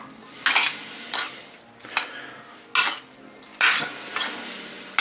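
Metal spoon stirring a cauliflower and hard-boiled egg salad in a glass bowl: soft squelching of the dressed salad, with a sharp clink or scrape of the spoon against the glass about once a second.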